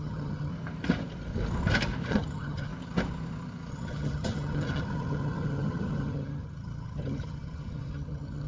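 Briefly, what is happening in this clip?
JCB backhoe loader's diesel engine working under load, its pitch rising and falling as the revs change.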